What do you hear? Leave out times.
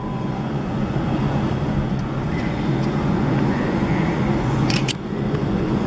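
Two coupled Class 444 Siemens Desiro electric multiple units pulling away from a standstill.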